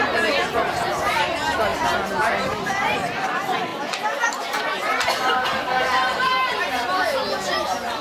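Several people chatting at once close to the microphone, overlapping voices with no single speaker standing out.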